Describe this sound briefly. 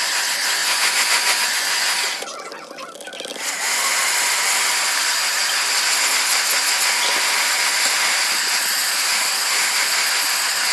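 Handheld electric air blower running, a steady whine over rushing air as it blows dust off a laptop keyboard and logic board.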